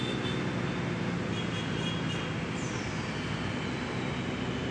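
A steady engine drone, with a high tone gliding slowly downward from about three seconds in.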